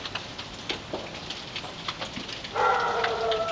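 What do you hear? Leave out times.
Steady rain falling and dripping, a continuous patter of many small drops.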